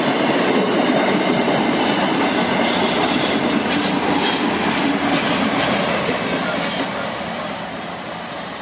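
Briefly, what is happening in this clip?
MARC commuter train passing close.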